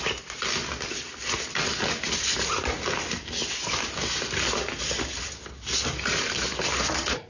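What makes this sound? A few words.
mask sachet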